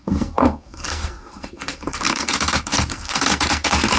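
Packaging crinkling and rustling as it is handled. There is a sharp click about half a second in, then a dense run of crackles through the second half.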